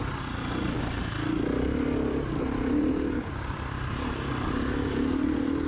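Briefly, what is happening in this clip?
Enduro motorcycle engine heard from on board, its revs rising and falling over and over as the bike rides a rough trail.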